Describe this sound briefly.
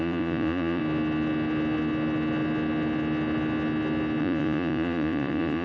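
Airbus A320's jet engines running at climb power, heard inside the cabin: a loud, constant low hum with several steady whining tones above it, over a rush of airflow noise.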